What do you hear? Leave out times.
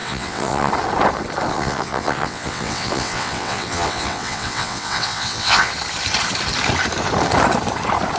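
Skis sliding and scraping over packed snow, with wind buffeting the microphone; the hiss swells and fades several times.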